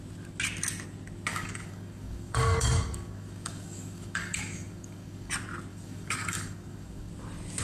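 Eggs cracked against the rim of a glass mixing bowl and pulled open. A pair of sharp knocks with a short glassy ring about two and a half seconds in is the loudest, amid softer clicks and crackles of eggshell.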